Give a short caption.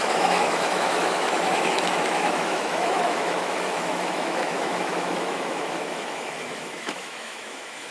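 OO gauge model goods train with a GWR Hall-class steam locomotive model running along the track: its electric motor and wheels on the rails make a steady running noise.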